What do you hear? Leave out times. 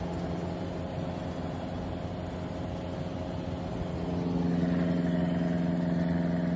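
Yanmar 820 rice combine harvester running steadily while cutting, its engine and machinery making a constant hum.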